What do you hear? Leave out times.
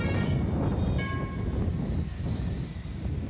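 Street traffic heard from a moving vehicle, with a steady low rumble throughout.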